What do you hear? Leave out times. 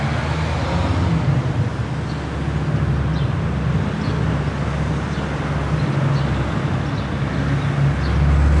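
Town-street traffic: car engines running and passing.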